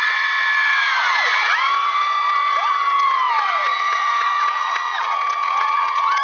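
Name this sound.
crowd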